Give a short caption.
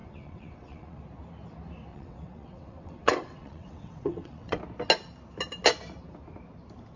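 A drinking glass set down on a glass-topped table, with a few more sharp clinks and knocks of glass and tableware.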